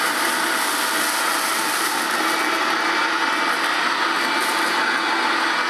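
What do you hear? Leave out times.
Hoover S1122 Dustette, a 150-watt dirty-fan handheld mains vacuum cleaner, running steadily with a motor whine while it sucks up paper scraps and couscous, which pass through its fan on the way to the bag.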